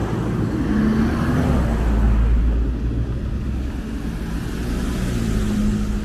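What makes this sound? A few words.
motor vehicle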